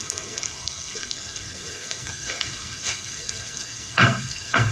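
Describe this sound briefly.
Potato pancakes frying in hot vegetable oil in a frying pan, with a steady sizzle throughout.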